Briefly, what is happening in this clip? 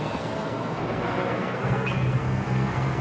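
A motor vehicle's engine on the street drawing closer.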